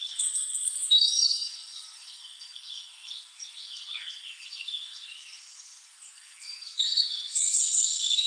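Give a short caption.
Birds singing.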